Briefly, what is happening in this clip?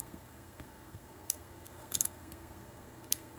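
A lock pick and tension wrench working inside an American Lock 1100 padlock: irregular small metallic clicks and scratches as the pick moves against the pins.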